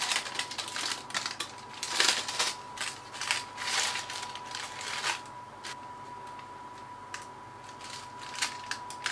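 Baking parchment crinkling and crackling as it is handled and peeled off baked loaves: a dense run of quick crackles for about six seconds, then a few scattered ones near the end.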